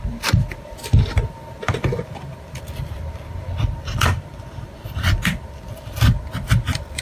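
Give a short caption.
A thin plastic opening pick scraping and clicking along the seam of a Huawei Nova 7 smartphone as it is worked open. The clicks and scrapes come irregularly, with a few sharper snaps.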